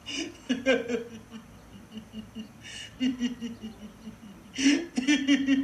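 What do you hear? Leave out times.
People laughing in several bouts, each a run of quick chuckling pulses.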